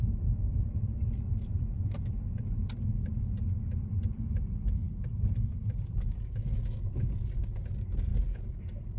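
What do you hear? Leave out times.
Car driving: steady low rumble of engine and tyres, with scattered light clicks and rattles.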